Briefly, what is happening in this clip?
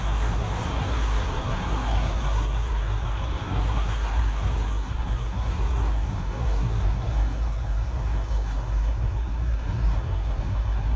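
A car driving on wet asphalt: steady tyre and road noise, with a heavy low rumble under an even hiss.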